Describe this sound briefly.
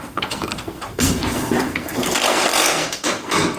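Cordless power tool running in several short bursts, driving in the mounting bolts of a car's radiator and condenser module, with abrupt breaks between bursts.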